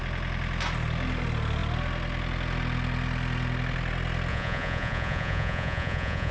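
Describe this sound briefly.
Diesel engine of a backhoe loader running steadily as it moves a quartered oak log on its pallet forks, with occasional short knocks.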